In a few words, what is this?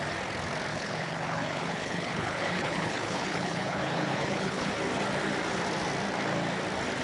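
motorcycle engine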